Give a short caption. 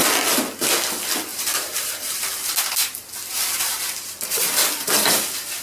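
Plastic bags and bubble wrap crinkling and rustling as packed parts are rummaged through and pulled out of a cardboard box, with a few sharp clicks.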